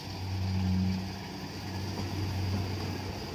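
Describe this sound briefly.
Kubota DC-68G Harvest King Pro crawler combine harvester running while it cuts ripe rice.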